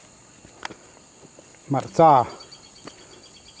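Steady high-pitched insect shrilling, with a faint evenly pulsing chirp joining about halfway. A person's voice speaks one short phrase about two seconds in, the loudest sound here.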